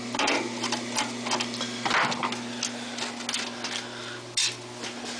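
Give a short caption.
Irregular plastic clicks and knocks from a window air conditioner being handled and its front grille taken off, over a steady low hum.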